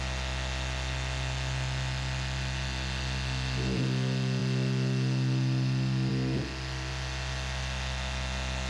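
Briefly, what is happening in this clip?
Dual-action polisher with a foam pad running steadily, working cutting compound over sanding scratches in car clear coat: a steady electric motor hum.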